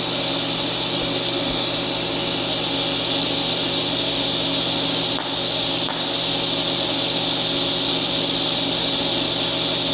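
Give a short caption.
Low-amperage TIG arc welding stainless steel, a steady high-pitched hiss of the arc and argon shielding gas, at about 35 amps, which is too little current for the joint.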